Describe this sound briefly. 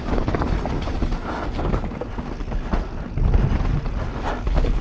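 Mountain bike descending a rough dirt and cobblestone trail.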